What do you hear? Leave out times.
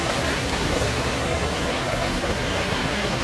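Steady rushing noise of strong wind and surf.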